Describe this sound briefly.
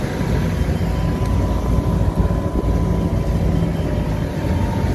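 Steady outdoor rumble of wind on the microphone.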